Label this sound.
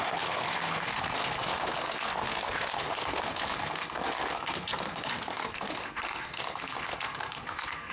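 applause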